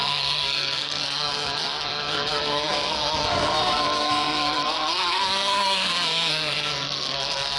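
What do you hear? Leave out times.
Small glow-fuel (nitro) engine of a 4WD Pioneer XR radio-controlled monster truck with a tuned pipe, running as the truck is driven, its pitch wavering with the throttle.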